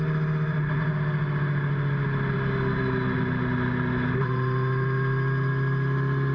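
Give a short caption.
Sport motorcycle engine and exhaust running at a steady cruise, heard close to the muffler.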